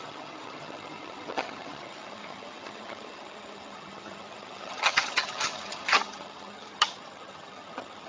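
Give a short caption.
Empty plastic bottles crackling and cracking as a car tyre rolls onto them and crushes them.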